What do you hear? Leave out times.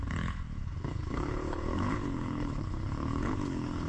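Dirt bike engine running under load on a trail, its revs rising and falling as the throttle is worked. Occasional knocks and clatter come from the bike over rough ground.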